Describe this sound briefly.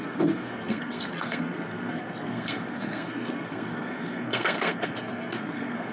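Small, sharp plastic clicks and taps at irregular intervals.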